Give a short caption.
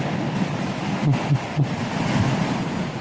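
Steady rushing noise of wind and surf.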